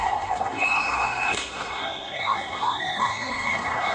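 Shacshas dancers' leg rattles of dried seed pods shaking as they dance, over a mix of high, wavering tones from the band and crowd. A single sharp crack comes about one and a half seconds in.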